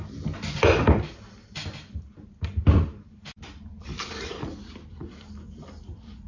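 A slice of watermelon being eaten close to the microphone: two loud bites about two seconds apart, then quieter chewing with small mouth clicks.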